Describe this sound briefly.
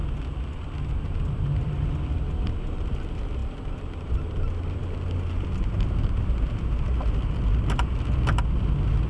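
Steady low rumble of a car driving on a highway, engine and tyre noise, with a few faint clicks.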